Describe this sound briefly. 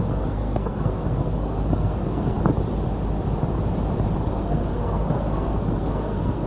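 Hoofbeats of a show-jumping horse cantering on sand arena footing, over a steady low rumble.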